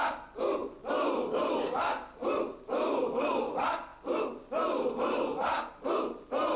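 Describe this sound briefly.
A group of men chanting zikr in unison, repeating a short devotional phrase over and over in a fast, steady rhythm.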